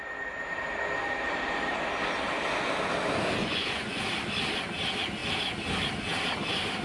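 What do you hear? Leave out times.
Express passenger train passing close at speed: a rising rush of noise.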